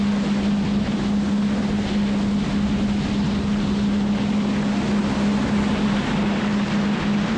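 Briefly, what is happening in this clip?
Jet ski engine running steadily at speed.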